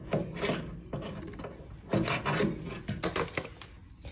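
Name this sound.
hand tool work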